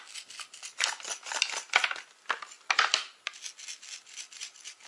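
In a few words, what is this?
plastic packaging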